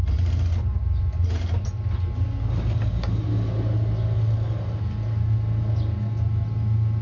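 Loud, steady low motor hum that starts abruptly and drops away near the end.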